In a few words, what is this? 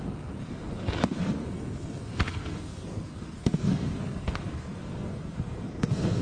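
fireworks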